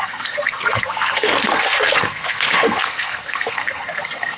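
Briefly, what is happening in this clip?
Shallow running water trickling and dripping, with many small, irregular splashes.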